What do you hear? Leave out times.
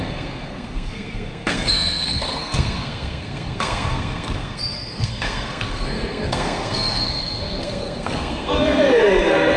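Badminton doubles rally on a wooden indoor court: sharp racket strikes on the shuttlecock at irregular intervals, with short high squeaks of shoes on the floor, echoing in the hall.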